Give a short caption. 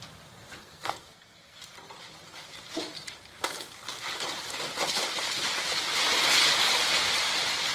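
A CAT tracked hydraulic excavator's diesel engine runs steadily while its bucket knocks apart an old brick barn, with sharp cracks and thumps of breaking brick, tile and timber.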